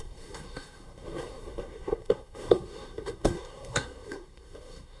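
Hands handling a cardboard mailer box on a wooden tabletop: soft scrapes and light taps as it is shifted about, with two sharper knocks about half a second apart a little past the middle.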